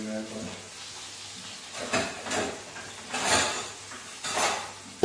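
Dishes, pots and utensils clattering as they are handled on a kitchen counter: about five separate knocks and clinks starting about two seconds in, the last one a heavier thud and the loudest.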